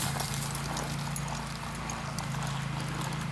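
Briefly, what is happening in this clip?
Hoofbeats of a ridden horse moving over a soft dirt arena.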